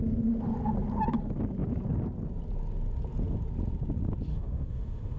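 Wind buffeting the microphone of a camera on a moving bicycle, heavy and low. A steady low hum runs under it and stops about a second in.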